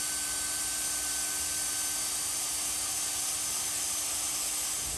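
Small grinder with a 2-inch Roloc disc, spinning with a faint, steady high whine and hiss. It stops near the end.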